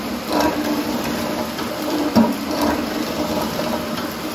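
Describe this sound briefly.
Felder FD250 mortiser cutting a square mortise with a hollow chisel and auger bit: the motor hums steadily as the chisel is levered down into the wood again and again.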